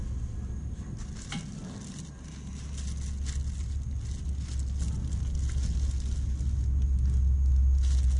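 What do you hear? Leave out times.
Plastic wrap and bags crinkling and rustling as the packaging is pulled off a portable generator.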